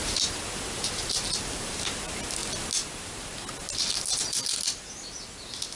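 A paper sticker being peeled from its backing and pressed onto a sticker album page: scattered short crackles and clicks of paper, the sharpest a little before three seconds in and a quick run of them between four and five seconds.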